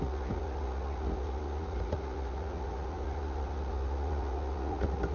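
Steady electrical hum and hiss with a few faint, scattered clicks of laptop keys being typed.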